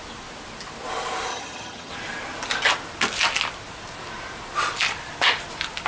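Sneakers scuffing and hands slapping on a concrete patio during burpees: a few short, sharp scrapes and slaps as the feet kick back into a push-up position and jump back in. A softer rasp comes about a second in.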